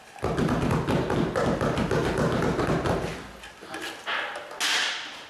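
Rapid rattling clatter of hard objects, many quick knocks a second for about three seconds, then a single sharp bang with a bright ringing tail.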